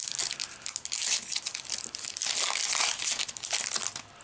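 Foil wrapper of a Yu-Gi-Oh booster pack crinkling and tearing as it is ripped open by hand, a dense crackly rustle that eases off near the end as the cards are slid out.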